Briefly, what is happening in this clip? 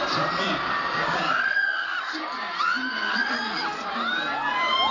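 Concert crowd of fans screaming and cheering, many high-pitched voices overlapping and rising and falling.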